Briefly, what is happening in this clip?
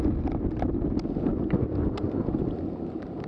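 Typhoon wind gusting hard against the camera microphone in driving rain, a steady low rumble with scattered ticks of raindrops striking the camera.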